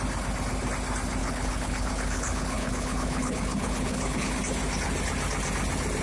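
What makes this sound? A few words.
crane engine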